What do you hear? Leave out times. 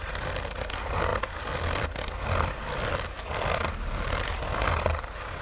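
Fingernails scratching slowly over the textured woven fabric cover of a hard-shell sunglasses case: a continuous run of short scratchy strokes.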